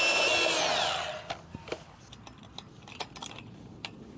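DeWalt 20V MAX XR cordless band saw running through galvanized steel fence-rail pipe, then winding down with a falling pitch about a second in as the cut is finished. After that come scattered light metal clicks and knocks as the pipe and fence fittings are handled.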